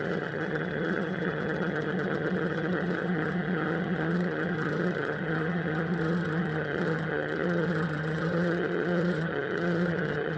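Quadcopter's electric motors and propellers whining, picked up close by the camera on board, with several steady tones that shift slightly in pitch every second or so.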